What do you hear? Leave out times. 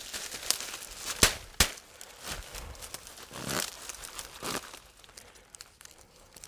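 Dry cut water reed rustling and crackling as a bundle of it is handled and tied.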